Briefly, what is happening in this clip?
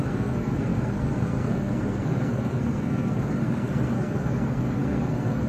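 A fan motor running steadily: a low hum under an even hiss.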